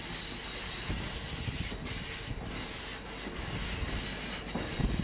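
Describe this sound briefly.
Passenger train coaches running at speed through a curve, heard from an open window: a continuous rush of wheel and rail noise with a high, steady squeal from the wheels in the bend, and a few sharp knocks from rail joints.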